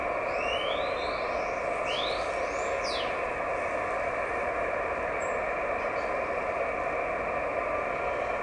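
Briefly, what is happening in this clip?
Steady receiver hiss from an Icom IC-910H transceiver on 432 MHz SSB, sharply cut off in pitch by the radio's narrow audio passband. This is the band noise heard while listening for weak moonbounce (EME) JT65 signals, which lie buried in it.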